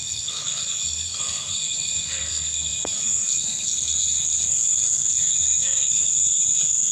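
Dusk chorus of night insects, a steady high-pitched trilling that slowly grows louder, with one sharp click about three seconds in.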